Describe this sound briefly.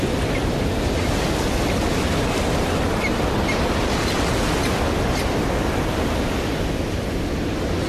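Ocean surf.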